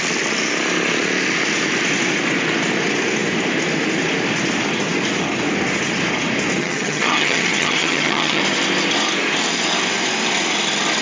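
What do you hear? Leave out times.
Small engines of vintage scooters and motorcycles running and revving as they ride off one after another.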